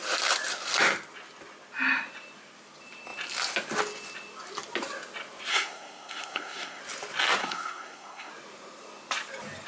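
Kitchen knife cutting through a roasted kabocha squash, its charred rind giving a sharp crunch with each cut and the blade knocking the dish. The cuts come as a handful of separate crunches a second or two apart.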